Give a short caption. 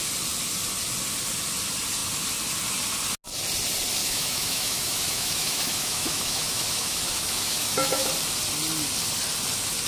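Cauliflower and potato curry sizzling steadily in a hot pan.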